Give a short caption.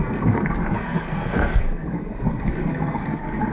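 Muffled underwater noise heard through a GoPro's housing.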